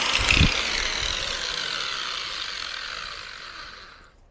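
Angle grinder with a diamond polishing pad running down after being switched off: a whirring that falls in pitch and fades away over about four and a half seconds, with a dull knock about half a second in.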